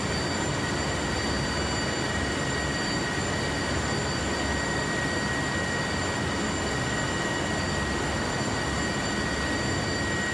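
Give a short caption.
TAI T625 helicopter hovering low: its twin turboshaft engines give a steady high whine of several held tones over the dense rush of the main rotor.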